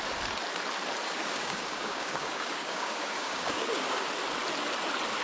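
Shallow, rocky stream rushing steadily over stones and small white-water riffles, heard close up.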